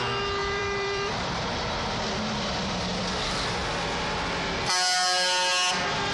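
Trucks driving past with engine and tyre noise, their horns sounding. One horn stops about a second in. About five seconds in a loud truck horn blasts for about a second, with several tones at once.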